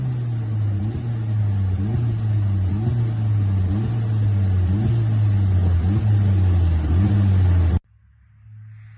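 Stage 1 tuned Volkswagen Polo GTI 6C's turbocharged 1.8-litre four-cylinder running loud through its exhaust, its note wavering up and down about once a second and growing louder. About seven and a half seconds in it cuts off sharply, leaving a much quieter steady engine drone from a car at a distance.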